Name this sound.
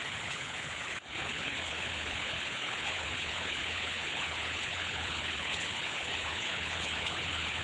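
rain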